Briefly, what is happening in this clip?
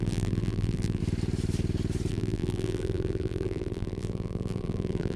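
Coolster 110cc youth ATV's small four-stroke single-cylinder engine running while riding a trail.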